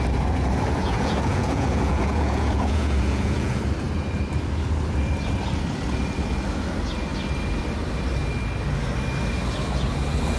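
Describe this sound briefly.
Street traffic at a city crossing.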